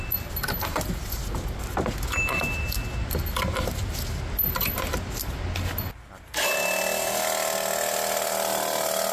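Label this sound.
hammer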